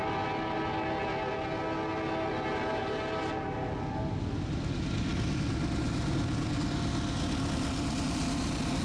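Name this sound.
freight train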